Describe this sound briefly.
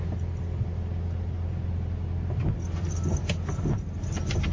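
Steady low hum of a car idling, heard from inside the cabin, while the windshield wipers sweep the wet glass.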